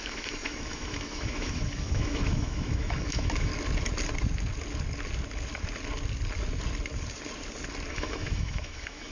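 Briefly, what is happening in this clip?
Mountain bike rolling down a dirt singletrack: low wind rumble on the microphone and tyre noise on the dirt, swelling and easing, with scattered sharp clicks and rattles from the bike over rough ground.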